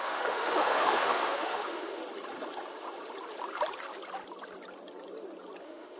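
Rushing water, swelling to its loudest about half a second in and then fading to a softer trickling and gurgling.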